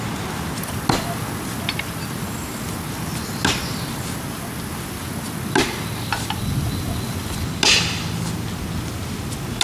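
Thrown tomahawks striking and sticking in the end grain of a wooden log target: five sharp thunks about two seconds apart, the last two trailing off a little longer.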